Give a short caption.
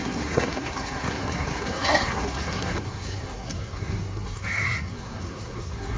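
A crow cawing again and again.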